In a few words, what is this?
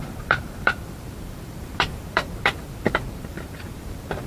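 hammer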